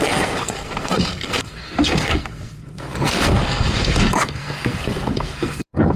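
Irregular knocks and water splashes around a fishing kayak at sea, over a low rumble.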